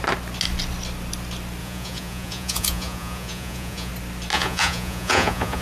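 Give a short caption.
Small metallic clicks and taps of a diecast toy car being handled as its base plate is prised off the body with a small screwdriver.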